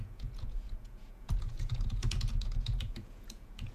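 Typing on a computer keyboard: a quick run of keystrokes entering a name, the clicks coming thickest from about one and a half seconds in until shortly before the end.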